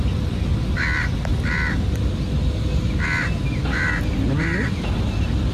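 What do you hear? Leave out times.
A crow cawing.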